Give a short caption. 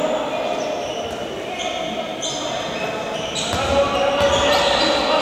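Indoor handball game: the ball bouncing on the wooden court again and again while players and the bench call out, all echoing in a large sports hall.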